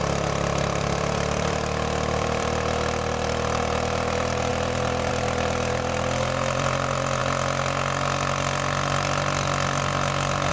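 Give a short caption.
Yamaha Raptor sport quad's single-cylinder engine idling with a fast, even firing pulse.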